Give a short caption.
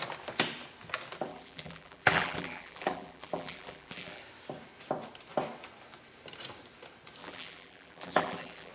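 Door trim panel being pressed onto a car door: scattered knocks and clicks.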